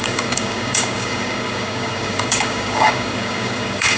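Scattered light clicks of computer keys or buttons being pressed to step through BIOS menus, with two sharper, louder clicks in quick succession near the end, over a steady low hum.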